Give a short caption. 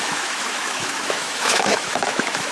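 Shallow creek water running over rocks.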